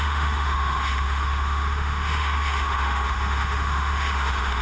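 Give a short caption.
Racing kart engine running at speed on track, heard from an onboard camera mounted behind the driver, with a steady low rumble throughout.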